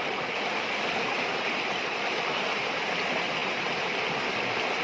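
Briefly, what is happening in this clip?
Fast, murky stream water rushing over rocks in small rapids, a steady unbroken rush.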